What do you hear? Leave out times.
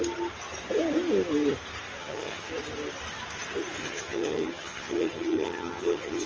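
Spanish pouter pigeon cooing: a run of low, wavering coos one after another with short gaps.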